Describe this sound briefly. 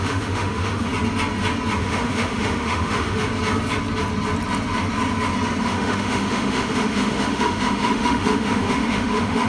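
A steady mechanical hum with a fast, even pulse, like a small motor running.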